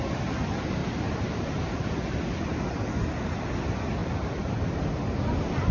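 Sea surf washing steadily against rocks, with wind buffeting the microphone in low rumbling gusts near the end.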